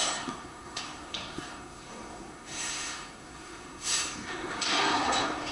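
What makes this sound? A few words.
gym machine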